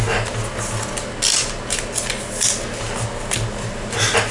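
Trading cards and card packs being handled on a tabletop: a few faint, scattered clicks and light rustles as cards are set down and picked up.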